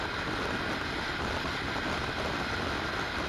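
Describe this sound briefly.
Wind rushing over the microphone of a camera on a BMW R1200GS motorcycle at highway speed, mixed with the bike's engine and tyre noise.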